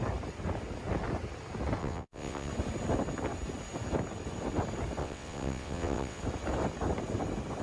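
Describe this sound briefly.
Wind buffeting the microphone on a moving boat, over the rush of water and the boat's engine.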